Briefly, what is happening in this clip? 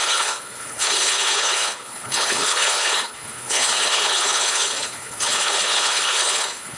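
Jamieson boring bar's cutter hollowing a spinning mesquite vessel on a wood lathe: a steady hissing rasp of wood being cut.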